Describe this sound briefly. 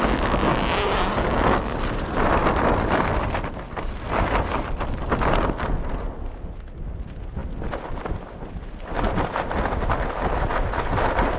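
Strong gusting wind rumbling on the microphone and rattling the fabric of a Hilleberg Soulo tent as its door is opened.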